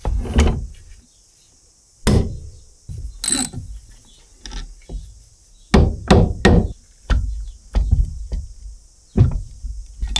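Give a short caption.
Irregular hammer blows on a steel punch and drift, knocking apart the lift-arm shaft of a Kubota B7100 hydraulic lift unit on a wooden workbench. The sharp knocks come one by one and in quick runs of two or three, with short pauses between.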